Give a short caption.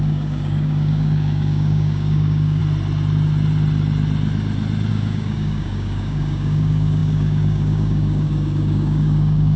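1997 Mitsubishi 3000GT VR-4's single-turbo 3.0-litre V6 idling steadily while it warms up.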